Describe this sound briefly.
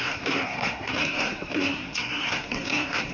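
Eating with the hands: fingers mixing rice and curry against steel plates, with chewing and lip smacks heard as scattered short clicks.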